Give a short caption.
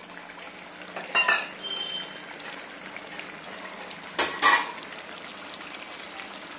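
Steel ladle knocking and scraping against an aluminium pot as a meat curry is stirred, over a steady low sizzle from the pot.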